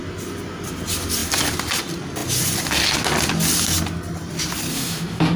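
Paper rustling and scraping as the written sheet is shifted under the camera, with a few light knocks from the handling near the end.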